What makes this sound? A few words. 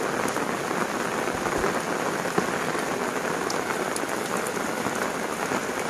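rain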